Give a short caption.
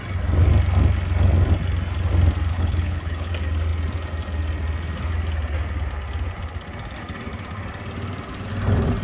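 Riding on a motorcycle: a heavy wind rumble on the microphone that comes and goes, over a small engine running, with voices talking now and then.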